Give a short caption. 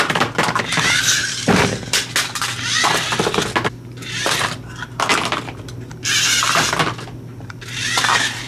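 Hard plastic capsules knocked over and clattering onto a tabletop, over and over, as a small remote-control toy car runs into the stacks. The toy car's electric motor whirs between the knocks.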